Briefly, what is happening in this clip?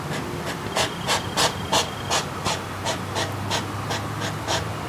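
European hedgehogs courting.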